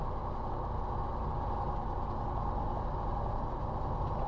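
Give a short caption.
Ural logging truck's YaMZ-238 V8 diesel running steadily while the truck drives, with the mechanical whine and clatter of its gearbox and drivetrain.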